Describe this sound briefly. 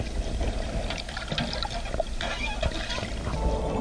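Water and bubbles heard through a submerged microphone: a steady low rumble with irregular bubbling pops and clicks.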